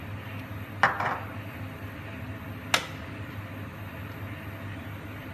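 Two sharp knocks about two seconds apart as glass spice jars and their plastic lids are handled and set down on a kitchen worktop, over a steady low hum.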